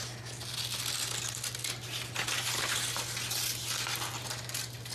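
Scissors snipping through green construction paper, faint and irregular, with the paper crinkling as it is turned in the hand.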